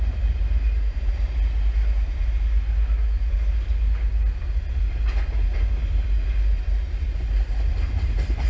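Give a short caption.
Freight train wagons loaded with steel coils rolling past: a steady low rumble of wheels on rail, with an occasional faint click.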